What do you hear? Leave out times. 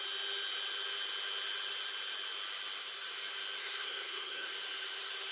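Handheld rotary multitool (Dremel-type) running with a steady whine, its small bit carving fine detail into the corners of a wooden panel.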